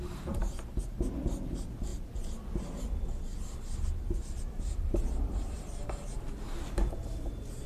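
Marker pen writing on a whiteboard: a run of short scratching, squeaking strokes as words are written.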